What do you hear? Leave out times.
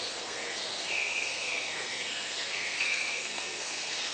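Forest nature ambience: birds calling again and again over a steady background hiss.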